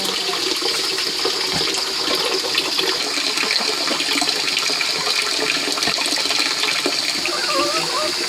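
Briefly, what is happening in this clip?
Farmyard sounds: chickens clucking over a steady high hiss, with many small clicks and rustles.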